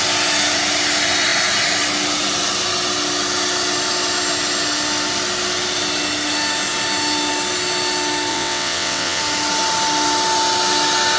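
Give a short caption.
Holztek R1325 3BF CNC nesting router cutting board, its spindle and dust extraction running.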